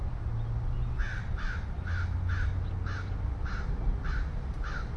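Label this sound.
crow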